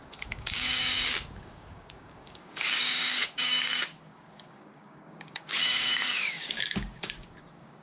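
Electric drill-driver running in four short bursts, backing out the small Torx screws that hold a circuit board; the last run winds down in pitch as it stops.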